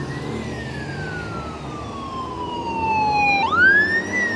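Police siren wailing: a long slow fall in pitch, then a quick rise about three and a half seconds in, over the low rumble of passing vehicle engines.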